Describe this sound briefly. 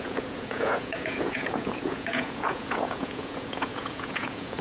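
Close-miked eating of ramen.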